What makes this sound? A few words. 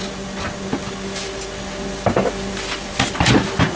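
kitchen clatter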